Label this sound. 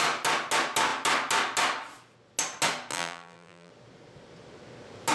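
hammer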